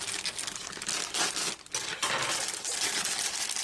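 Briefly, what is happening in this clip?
A few light clicks and knocks.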